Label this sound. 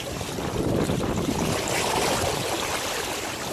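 waves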